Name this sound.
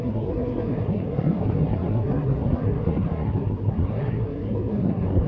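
jet engine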